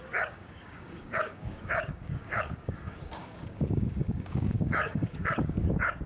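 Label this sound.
dog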